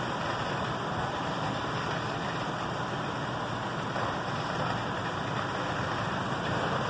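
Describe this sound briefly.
Steady heavy engine rumble mixed with the rush of water from a fire hose stream spraying onto a burning building.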